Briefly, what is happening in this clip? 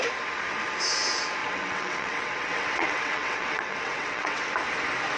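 Wooden spatula stirring a thin broth-based sauce in a nonstick frying pan, tapping and scraping against the pan in about ten irregular knocks over a steady hiss.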